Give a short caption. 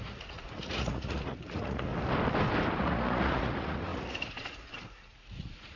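Mountain bike descending a dirt downhill trail: wind rushing over the microphone and tyres rolling on dirt, with scattered knocks and rattles from the bike over bumps. The rush swells and fades as the speed changes.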